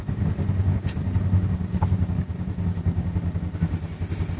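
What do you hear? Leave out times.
Utility vehicle (a Mule) engine idling steadily, with a few faint sharp clicks over it.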